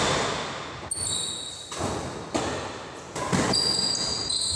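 Badminton rally: racket strings smacking the shuttlecock about once a second, each hit echoing around the hall, with shoes squeaking on the court floor between shots.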